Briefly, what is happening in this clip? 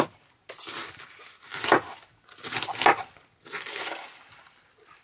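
Large knife slicing through a head of cabbage on a wooden chopping board.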